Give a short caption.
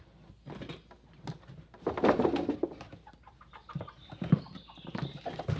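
Live Cornish Cross meat chicken, held upside down by its feet, flapping its wings in loud bursts.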